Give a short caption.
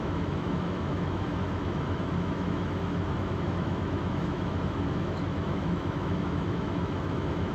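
A ship's machinery droning steadily on deck: a constant low engine hum with a broad rushing noise over it and no change in pace.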